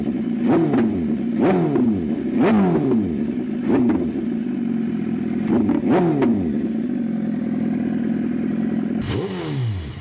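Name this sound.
motorcycle exhaust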